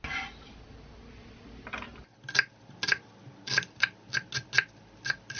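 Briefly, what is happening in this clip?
Kitchen knife chopping onion on a wooden cutting board.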